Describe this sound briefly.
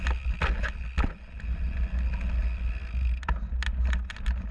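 Fat bike riding along a dirt trail, heard from a camera clamped to the front fork: a constant heavy low rumble from the wide knobby tyre rolling over the ground and air rushing past, broken by frequent short knocks and rattles as the bike hits bumps.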